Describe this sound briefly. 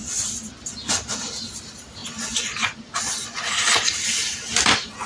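Sheets of white cardstock rustling and sliding on a wooden tabletop as they are moved and folded by hand, with a few sharp taps.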